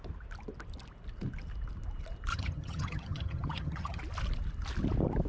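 Small waves lapping and slapping against a kayak hull in choppy water, with irregular little splashes over a steady low wind rumble. The water swells louder about four and a half seconds in.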